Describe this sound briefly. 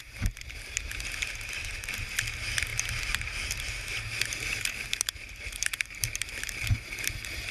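Plastic sled sliding fast over packed snow: a steady scraping hiss of the sled on the snow.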